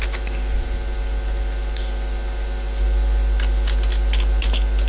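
Computer keyboard keystrokes and a few clicks, irregular and scattered, busiest in the second half, over a steady electrical hum.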